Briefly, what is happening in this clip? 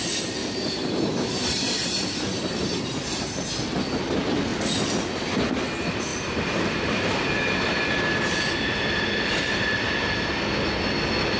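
Freight train of diesel locomotives and loaded tank cars rolling through a curve.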